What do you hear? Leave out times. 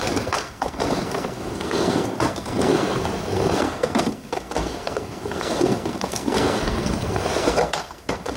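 Skateboards riding a backyard mini ramp: wheels rolling across the ramp surface, with repeated sharp clacks and knocks as trucks and boards hit the coping and the ramp.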